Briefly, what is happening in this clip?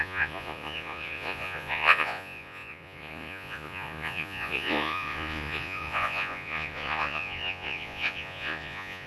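A flock of young Aseel chickens clucking and peeping, many short calls overlapping.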